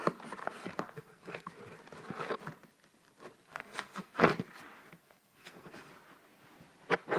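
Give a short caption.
Irregular scraping, rustling and clicking as a package is cut and worked open with scissors, mixed with knocks of the camera being handled.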